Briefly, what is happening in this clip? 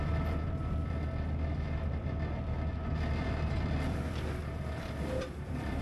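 Cat 299D3 compact track loader running hard with its Fecon BlackHawk forestry mulcher head spinning, heard from the cab: a steady diesel and hydraulic drone with a whine over it, and scattered cracks and snaps of brush and wood being hit.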